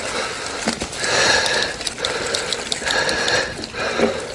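A person breathing in slow, regular breaths, about one every second and a half.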